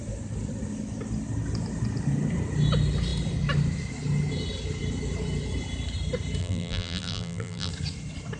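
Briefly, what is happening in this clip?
Steady low outdoor background rumble with scattered faint clicks.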